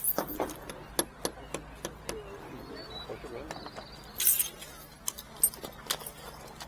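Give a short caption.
Small metal jewellery, fine chains and rings, being handled so that it clinks and jingles in a run of light, irregular clicks.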